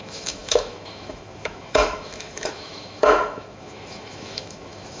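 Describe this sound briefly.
Large chef's knife cutting a raw chicken into pieces and knocking down onto an end-grain wooden butcher block: about seven sharp chops at uneven intervals.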